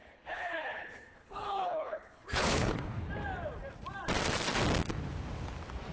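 Two staged pyrotechnic explosions: two heavy blasts, the first about two and a half seconds in and the second just past four seconds, each lasting well under a second and trailing off in a long rumble. Before and between the blasts come repeated short cries that rise and fall in pitch.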